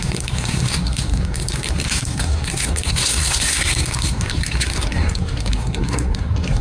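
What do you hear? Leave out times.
Thin plastic packaging crinkling and rustling in uneven bursts as a boxed 1:6 scale action figure and its parts are handled, with a couple of sharp plastic clicks.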